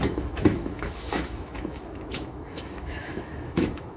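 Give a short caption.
Footsteps on a paved passage and the metal latch of a wooden garden gate being worked: a string of clicks and knocks.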